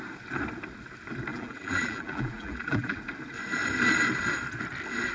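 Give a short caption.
Racing sailboat (Farr 280) under way through a tack.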